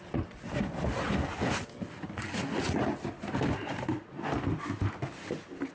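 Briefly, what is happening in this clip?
A cardboard shipping box and the black plastic battery box inside it being handled.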